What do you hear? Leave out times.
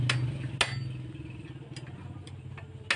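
Steel claw hammer striking a screwdriver set against a mini chainsaw's clutch, metal-on-metal taps to knock the clutch loose for removal.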